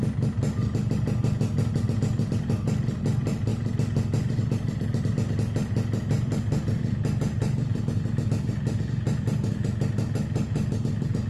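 Yamaha RX-King two-stroke single-cylinder engine idling steadily with a fast, even beat. Its piston has been heat-expanded and pressed to take up clearance in a worn cylinder that needs oversizing: the rough clattering is somewhat reduced, though a little piston noise can still be heard.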